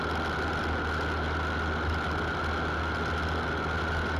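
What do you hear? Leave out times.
Gas lawn mower engine running steadily under load while mowing grass, loud and close to the microphone, with slight shifts in its note a few times.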